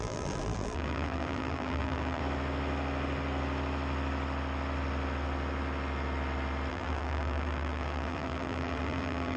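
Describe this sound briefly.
Paramotor engine and propeller running steadily in flight, a loud even drone.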